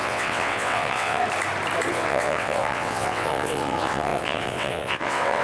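Steady crowd chatter in a big table tennis hall, with many sharp clicks of celluloid balls striking bats and tables across the hall. The sound cuts out for an instant near the end.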